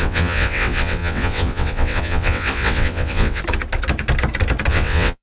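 Fast, continuous clatter of keyboard typing, many keystrokes a second, cutting off suddenly near the end.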